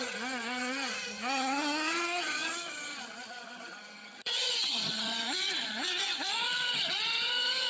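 Small nitro engine of an RC off-road buggy revving, its pitch rising and falling over and over as the throttle is worked. It fades about halfway through, then cuts in loud again.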